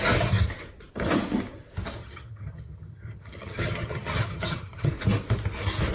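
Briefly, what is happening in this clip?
Cardboard box and packaging inserts being handled as candle jars are packed back in.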